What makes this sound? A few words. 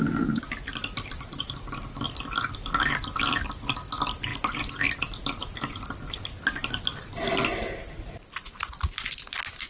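gum wrapper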